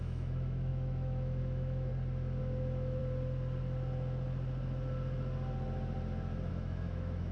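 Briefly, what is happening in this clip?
John Deere skid steer loader's diesel engine running steadily as the machine works the barn floor, with small rises and falls in its note as it moves.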